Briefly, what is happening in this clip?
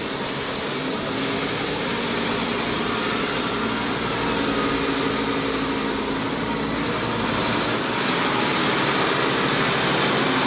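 Ploeger AT4103 self-propelled manure applicator with a Tebbe spreader running: a steady, dense mix of diesel engine and spreader machinery. It grows slightly louder.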